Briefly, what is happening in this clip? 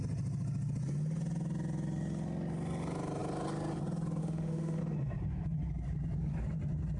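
Classic car's engine heard from inside the cabin, climbing in pitch under acceleration and dropping back several times as the car is driven hard through the gears or lifted off.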